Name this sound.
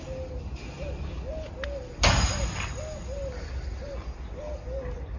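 animal call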